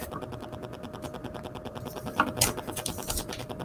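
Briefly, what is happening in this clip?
Trading cards being handled: faint, scattered scratches, slides and light taps as cards are flicked through a stack and set down on a table.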